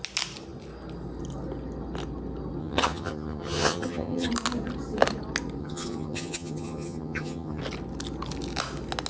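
Biting into and chewing a piece of crispy roast pork skin held right at the microphone: a run of irregular sharp crunches and crackles as the crackling breaks between the teeth.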